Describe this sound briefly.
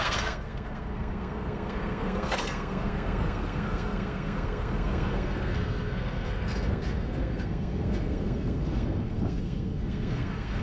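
Massey Ferguson farm tractors' diesel engines running steadily, with a constant whine over the engine note.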